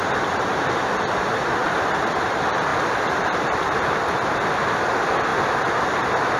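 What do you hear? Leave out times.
Whitewater mountain stream rushing steadily over boulders.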